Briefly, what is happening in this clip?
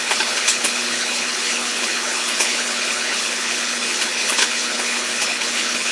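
iRoster 600 coffee roaster running with a steady motor and fan hum, with scattered sharp cracks at irregular intervals from the coffee beans cracking during the roast.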